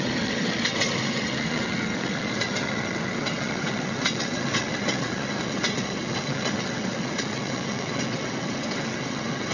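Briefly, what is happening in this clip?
Railroad speeder rolling along the track: its small engine runs steadily under a constant rumble, with irregular clacks of the steel wheels on the rails.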